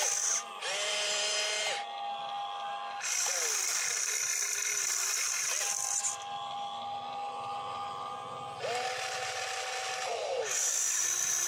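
Motors and gears of a radio-controlled excavator whining as it works its boom and arm and swings its upper body: a string of steady whines, each holding one pitch for one to three seconds, that glide in pitch as each movement starts and stops.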